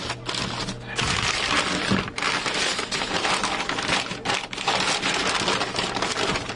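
Newspaper wrapping being crumpled and pulled away by hand: a near-continuous crackling rustle broken by a few brief pauses.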